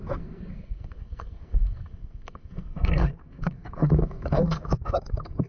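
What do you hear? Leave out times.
Muffled water splashing and knocking, as picked up by a camera moving in and out of the water, with irregular loud knocks.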